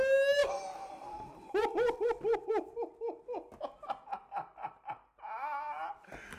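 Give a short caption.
Men laughing excitedly.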